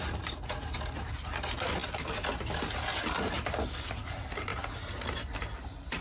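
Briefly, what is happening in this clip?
Cardboard toy packaging being cut and pulled apart: irregular clicks, scrapes and rustles of cardboard and plastic, with scissors snipping.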